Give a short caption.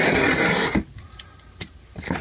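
Cardboard shipping box being cut open: packing tape slit with a small blade and pulled off, with cardboard scraping and rustling in irregular bursts and a few sharp clicks.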